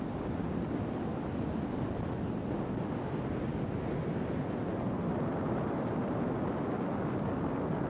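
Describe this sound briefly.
Steady rush of wind and water from a powerboat running fast through choppy water, with wind buffeting the microphone and no distinct engine note.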